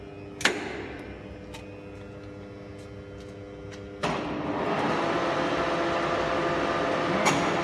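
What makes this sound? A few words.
boring machine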